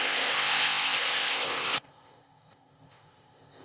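Corded electric drill running under load as it bores into the wall, a loud steady hiss over a motor hum, which cuts off suddenly about two seconds in.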